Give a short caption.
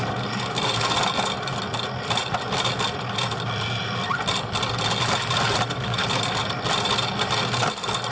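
Motor traffic on a city street.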